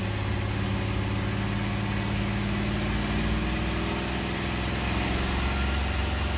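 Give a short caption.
1977 Dodge B200 van's 318 small-block V8 running continuously, freshly retimed with advanced ignition timing. It is heard up close through the open engine cover inside the cab.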